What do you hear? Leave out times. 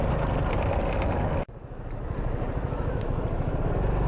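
Scooter engine and road noise with wind on the rider's microphone while riding.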